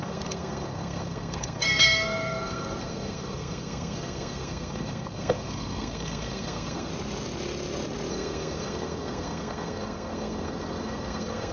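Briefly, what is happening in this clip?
Motor scooter engine running steadily while riding in traffic, with wind buffeting the microphone.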